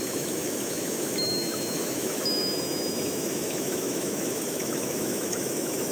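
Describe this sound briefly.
Steady rushing of running water, with short high, even-pitched tones now and then.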